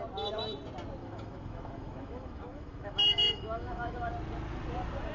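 Busy street-market din with people talking over a steady low traffic background. A horn gives two short toots about three seconds in, the loudest sound.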